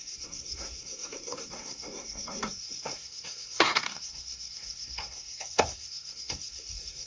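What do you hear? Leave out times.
Scattered clicks and knocks of hand tools and loose car parts being handled at a car's front end.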